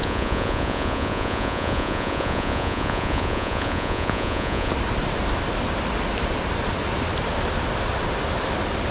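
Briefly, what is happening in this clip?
Swollen, fast-flowing river rushing steadily.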